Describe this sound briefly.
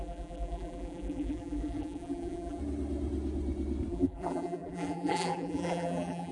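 Ford Shelby GT350's 5.2-litre flat-plane-crank V8 idling loudly and steadily.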